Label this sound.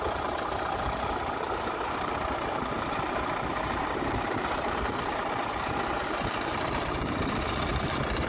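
truck engine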